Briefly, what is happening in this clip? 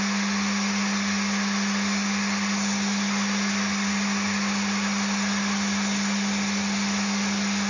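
AL960B mill-drill running steadily with a constant hum while its drill bit cuts into a raw casting.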